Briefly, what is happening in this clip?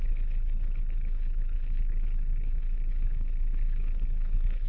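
VW T3 Syncro van's engine running at low revs, heard from inside the cabin.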